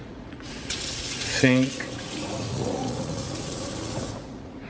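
Water from a single-lever kitchen faucet running into a stainless steel sink after the lever is lifted, a steady splashing hiss that starts about half a second in and stops abruptly after about three and a half seconds as the tap is shut off.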